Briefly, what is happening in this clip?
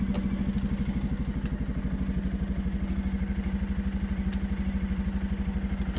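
Arctic Cat 700 EFI ATV's Suzuki-built single-cylinder engine idling with a steady, even pulse, with a few light clicks from handling the plastic battery box. The failing voltage regulator is overcharging the battery at this idle, which the dash shows as a VOLT warning.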